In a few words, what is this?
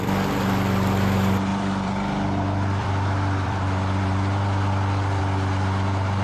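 lawn mower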